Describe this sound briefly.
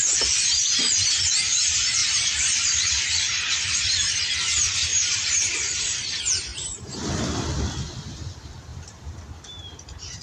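A large flock of songbirds chattering together, many overlapping high calls.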